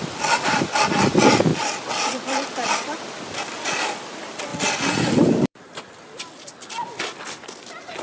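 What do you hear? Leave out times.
Outdoor sound that changes abruptly several times. In one stretch, a plastic ice scraper rasps again and again across the iced-over rear window of a pickup truck.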